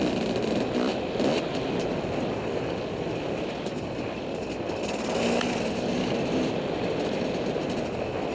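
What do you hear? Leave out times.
Dirt bike engine running and revving up and down with the throttle, with a few sharp knocks from the bike.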